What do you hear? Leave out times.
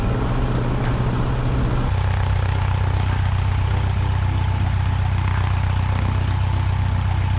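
1966 Cessna 150's four-cylinder Continental O-200 engine and propeller running at low taxi power, a steady drone that steps up or down in pitch a few times.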